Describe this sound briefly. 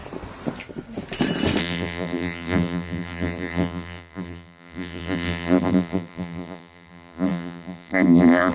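A litter of puppies play-fighting over toys, growling and yipping, with bursts of scuffling and rustling from the toys and blanket.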